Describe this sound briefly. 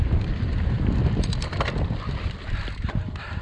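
Wind buffeting the microphone of a camera on a moving bicycle, a steady low rumble.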